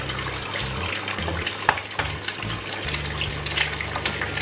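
Egg frying in hot oil in a non-stick frying pan: a steady sizzle dotted with small pops and crackles of spitting oil. A sharp click about two seconds in.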